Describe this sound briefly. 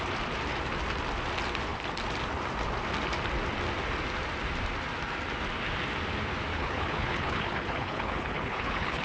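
Heavy rain falling steadily: a dense, even hiss of drops with many small individual drop hits throughout.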